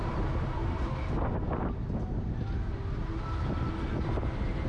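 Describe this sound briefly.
Wind buffeting the microphone of a camera carried on a spinning chairoplane swing ride: a loud, steady, gusty rush of air as the seat swings out on its chains.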